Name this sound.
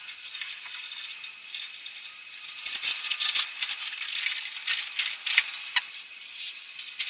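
heating element wire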